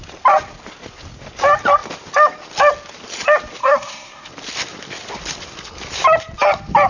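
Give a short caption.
A pack of beagles baying on a rabbit's scent trail, in short repeated cries.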